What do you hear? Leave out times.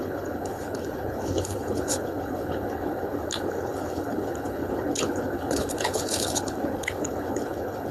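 A person biting and chewing lumps of chalk close to the microphone: irregular crunches and clicks over a steady hiss.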